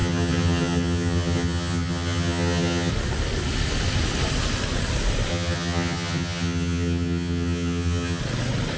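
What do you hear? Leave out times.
Heavy rain falling steadily on a city street, with road traffic going past.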